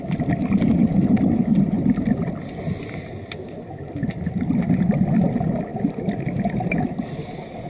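Muffled underwater sound heard through a camera's waterproof housing: a low rush of moving water that swells twice, with faint scattered clicks.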